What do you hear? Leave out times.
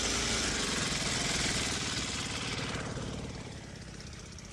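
Sidecar motorcycle engine running as it drives along a dirt road and passes close by.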